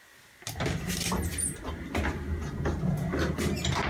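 A 1930s Staley single-speed traction elevator: a steady low hum with a run of sharp clacks and rattles, typical of its doors and gear working.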